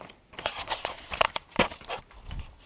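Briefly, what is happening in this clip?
Cardboard and plastic of a Smarties advent calendar crinkling and tearing as a door is pushed open, a quick run of sharp rustles and clicks.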